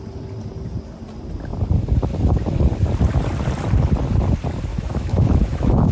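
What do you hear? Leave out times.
Wind gusting across the microphone.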